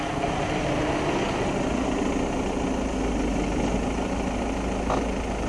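A Volkswagen Golf hatchback rolling slowly up and pulling in to park, its engine running at low speed, with a short squeak about five seconds in.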